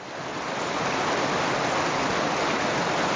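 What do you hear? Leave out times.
Mountain river running over rocks: a steady rush of flowing water.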